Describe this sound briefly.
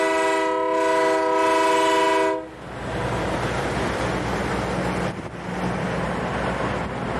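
Big-rig trucks running past at parade pace, their diesel engines a steady low drone.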